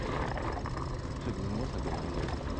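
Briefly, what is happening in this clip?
Steady low rumble of wind and tyres on paving stones from a moving electric beach cruiser bicycle, with car engines running nearby and a few short rising revs.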